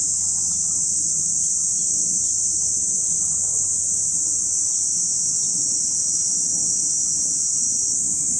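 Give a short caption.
Summer cicada chorus: a loud, steady high-pitched drone with no breaks, over a low hum.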